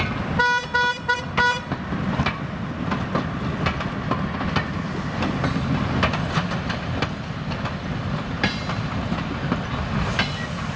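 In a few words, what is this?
diesel locomotive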